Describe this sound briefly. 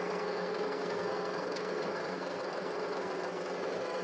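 Bridgeport vertical milling machine running.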